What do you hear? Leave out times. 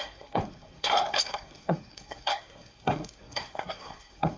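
Earthenware bowls knocking and clattering on a wooden table as they are set out from a stack.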